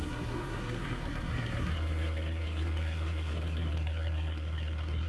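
Car engine running at low revs with a deep steady hum as the car pulls slowly away, growing a little louder about one and a half seconds in.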